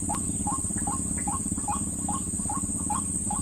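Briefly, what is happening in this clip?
White-breasted waterhen call.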